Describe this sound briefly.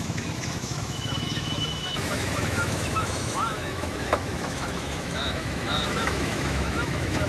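Steady low rumble of street traffic.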